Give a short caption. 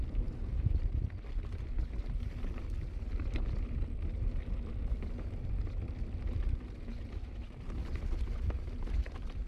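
Calibre Bossnut mountain bike rattling and clattering over loose rocks on a rocky descent, with many sharp knocks, under a constant low wind rumble on the action-camera microphone.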